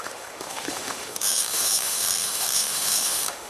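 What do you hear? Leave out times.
River water flowing and lapping close by, a steady noisy wash with small swells and a few faint ticks.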